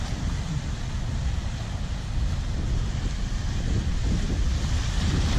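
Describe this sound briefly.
Sea surf breaking and washing over shoreline rocks, with strong wind buffeting the microphone in a steady low rumble.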